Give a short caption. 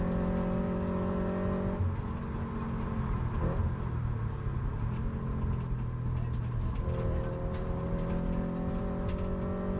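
Sports coupe's engine heard from inside the cabin, pulling hard on track.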